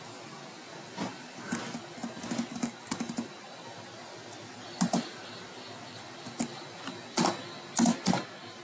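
Computer keyboard being typed on in irregular keystrokes: light taps about half a second in, then a few louder single key strikes, spaced out, in the second half.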